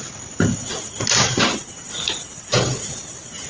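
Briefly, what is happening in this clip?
Colour paper and scissors being handled: irregular rustles and light clicks.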